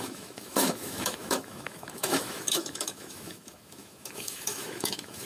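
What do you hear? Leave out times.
Folding sheet-metal camping stove being unfolded and handled: scattered metallic clanks and knocks as its hinged panels are swung and set.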